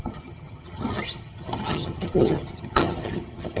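Box cutter slitting open a cardboard box: an irregular rasping scrape of the blade through the cardboard, with a sharp click about three seconds in.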